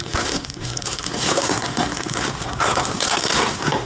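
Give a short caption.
A cardboard trading-card box being handled and torn open, with irregular rustling, scraping and tearing of the card stock.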